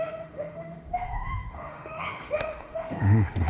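Golden retriever puppy whining in short, wavering calls while chewing carrot, with a few sharp crunches.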